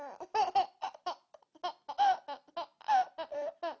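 A sleeping baby giggling: a quick run of about a dozen short laughs that starts a moment in.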